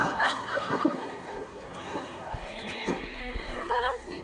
pounding mochi in Nara by Biagio Azzarelli